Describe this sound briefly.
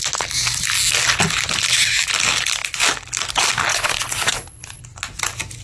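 Foil wrapper of a hockey trading card pack being torn open and crinkled by hand.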